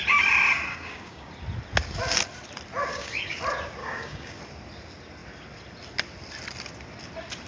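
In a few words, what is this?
rooster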